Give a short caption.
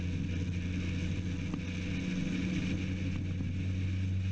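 Motorcycle engine running at a steady cruise, with wind rushing past.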